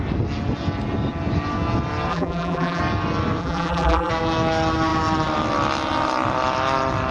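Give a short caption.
Single-cylinder two-stroke petrol engines of two large-scale RC warbird models flying together, a Hurricane with a DLE 20cc and a Spitfire with a DLE 35cc, each turning a propeller. The drone rises and falls in pitch as the models pass and change throttle.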